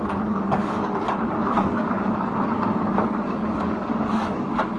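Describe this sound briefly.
Automatic chain-making machinery running: a JYB-16 link bending machine and a JYW-250 chain welding machine working links of 12–16 mm grade 80/100 chain. Irregular sharp metallic clicks and clanks over a steady hum.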